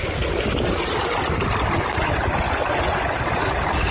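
Shallow stream running over a bed of rounded stones, a steady trickling wash of water.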